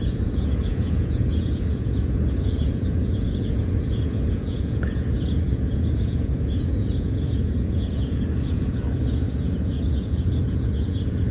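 Small birds chirping in quick, repeated high notes over a steady low outdoor rumble.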